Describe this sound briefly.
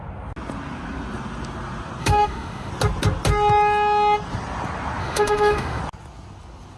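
Car horns of several Japanese cars, among them a Lexus, sounded one after another from the driver's seat inside the cabin. Most are short taps and double taps.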